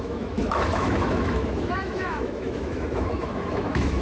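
Bowling alley din: a steady low rumble of balls rolling down the lanes under background voices. A louder burst of noise comes about a second in, a short rising-and-falling voice call about two seconds in, and a sharp knock at the very end.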